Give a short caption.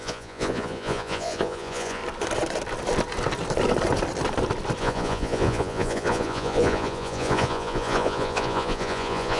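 Bicycle rolling over a rough gravel track.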